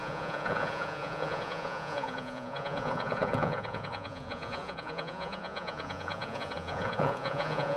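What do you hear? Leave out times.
Autocross race car's engine heard from inside the cabin.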